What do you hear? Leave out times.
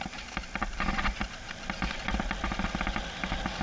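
Camera on a mountain bike rattling as the bike rides a dirt singletrack trail: a steady run of quick, irregular clicks and knocks.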